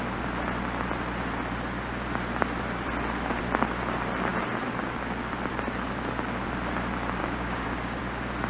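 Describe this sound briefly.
Steady white-noise static of an off-air television over a low hum, with a few small crackles scattered through it.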